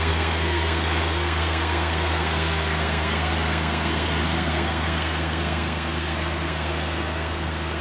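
Small tracked slope mower's engine running steadily, growing a little fainter over the last few seconds as the machine drives away.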